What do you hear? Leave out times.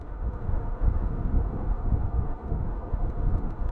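Wind rushing over the microphone, with the steady whine and tyre noise of a Meelod DK300 Pro e-bike cruising at about 30 mph on asphalt.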